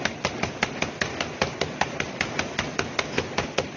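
Bare fists punching a banana tree trunk in a fast, even series of thuds, about five blows a second.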